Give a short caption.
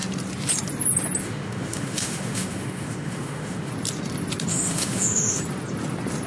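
Irregular scratching, rustling and sharp little clicks of hand weeding and tidying in a garden border, scattered unevenly throughout.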